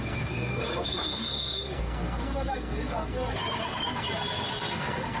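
Busy street commotion: a crowd of people talking and shouting over traffic, with vehicle engines running. Several held high-pitched tones sound over it, and the low engine rumble grows stronger about halfway through.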